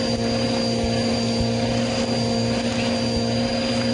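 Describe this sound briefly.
Vacuum cleaner running steadily: a continuous rush of air with a steady high motor whine.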